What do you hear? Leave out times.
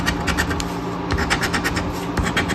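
A coin scratching the latex coating off a scratch-off lottery ticket, in short quick strokes that come in several runs with brief pauses between them.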